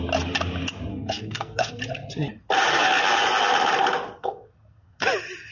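Starter motor of a flathead V8 spinning for about a second and a half without the engine catching, then stopping: the battery is flat. Before it, clicks of hands at the carburettor and low voices.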